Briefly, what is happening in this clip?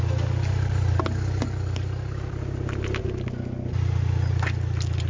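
Car engine running with a steady low hum as the car rolls slowly forward, with scattered crackles and clicks under the tyre as it rolls over and squashes spiky rubber squishy balls.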